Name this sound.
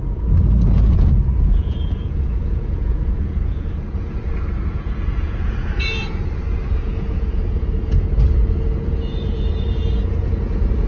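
car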